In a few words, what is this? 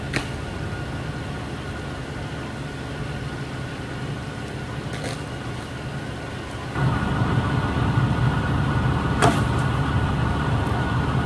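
firewood logs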